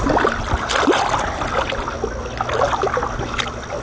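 Water splashing and gurgling against the side of a boat as a fish is held in the water and released over the side, with small knocks on the hull. A sharp knock comes at the start, and the loudest splash comes about a second in.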